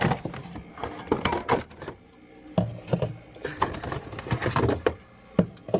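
Soda cans and cardboard can cartons being shifted about on a refrigerator's wire shelves, making a string of knocks and clinks.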